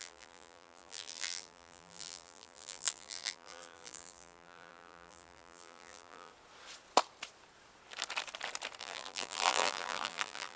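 Pork rinds (chicharrones) crushed by hand, with scattered faint crunches and crackles and one sharp crack about seven seconds in. For the last five seconds a plastic bag crinkles steadily as it is handled.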